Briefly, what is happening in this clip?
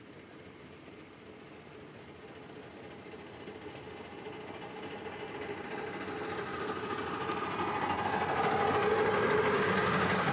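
Miniature railway train, a 'Tinkerbell'-class 0-4-2T tank locomotive hauling open passenger carriages, passing close by with a rumble and clatter of wheels on the track.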